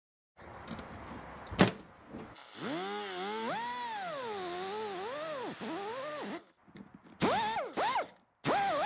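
Air-powered cut-off wheel cutting through stainless steel braided fuel hose. The tool's whine rises and sags for about four seconds as the wheel bites into the braid, then comes in two shorter bursts near the end, each spinning up and falling away. A sharp click comes just before the first cut.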